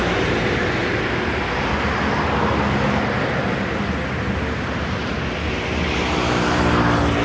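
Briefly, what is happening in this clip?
Road traffic noise.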